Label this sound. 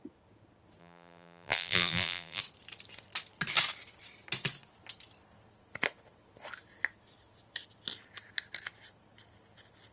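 chocolate egg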